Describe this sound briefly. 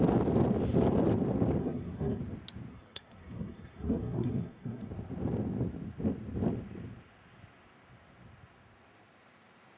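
Wind gusting against the microphone.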